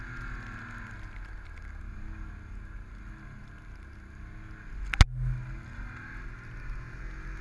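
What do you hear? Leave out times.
Snowmobile running through deep powder snow, its engine pitch rising and falling with the throttle over a steady hiss.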